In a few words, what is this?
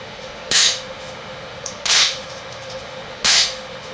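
pistol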